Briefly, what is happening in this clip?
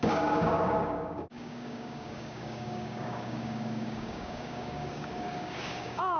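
A steady mechanical hum carrying two faint steady tones.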